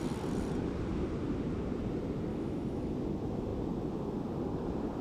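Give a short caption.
Wind buffeting the microphone over the steady rush of surf breaking on the beach.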